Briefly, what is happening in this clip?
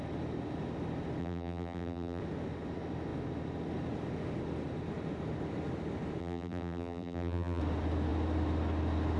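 Peterbilt cabover semi truck's Caterpillar diesel engine running steadily under way, a deep drone with road noise.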